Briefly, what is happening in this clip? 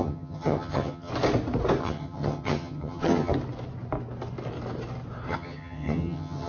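Cardboard retail box being handled and worked open with a small blade: a run of taps, scrapes and light knocks.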